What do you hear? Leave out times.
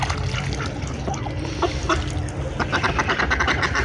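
White domestic ducks quacking: scattered single quacks.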